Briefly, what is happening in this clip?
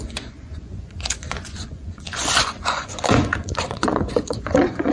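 A young coati chewing and sucking at the rubber nipple of a plastic feeding bottle, shoving the bottle so it knocks and scrapes on the rug and wooden floor: irregular clicks, knocks and crinkling of plastic.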